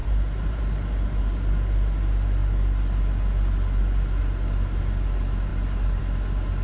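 Mercedes car driving at steady speed, heard from inside the cabin: a constant low rumble of engine and tyre noise.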